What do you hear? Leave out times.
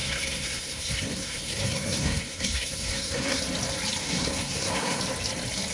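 Kitchen faucet spray head running steadily, water splashing over hands and a frog into a stainless steel sink.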